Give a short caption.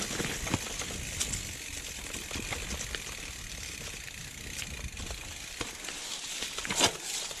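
Mountain bike riding down a rough trail over dry leaves and stones: steady tyre noise and a low rumble, with frequent sharp knocks and rattles as the bike hits rocks and bumps.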